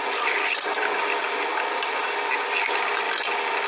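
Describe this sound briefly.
Kitchen tap running into a steel sink as dishes are rinsed by hand.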